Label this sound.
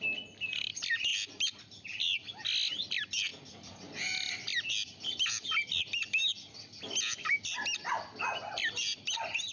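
starling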